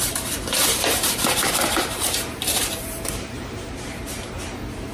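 Light kitchen handling noises: a flurry of taps, scrapes and rustles about one to two seconds in, then a few fainter ones, as flour is scooped out of its container for measuring.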